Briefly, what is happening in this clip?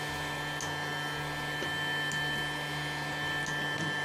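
Casdon Dyson DC22 toy cylinder vacuum cleaner running on batteries in suction mode, a steady whirring hum with a hiss of air. Scattered sharp clicks come as small polystyrene balls are sucked up through the floor head.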